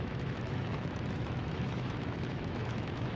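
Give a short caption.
Heavy wind buffeting on the microphone of a bass boat running fast on plane, over a steady low rumble.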